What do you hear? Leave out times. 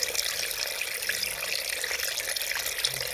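Small shallow mountain stream running over rocks, a steady splashing trickle of water.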